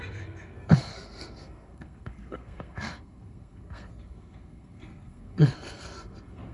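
Sleeping cat snoring: two short, loud nasal snorts about four and a half seconds apart, with faint breathing between them.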